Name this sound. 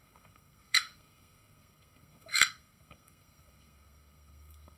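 spoon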